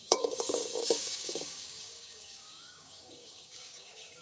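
Lumps of jaggery dropped one after another into a black iron kadai holding a little water: several quick knocks in the first second and a half, each making the wok ring briefly. A few bird chirps follow.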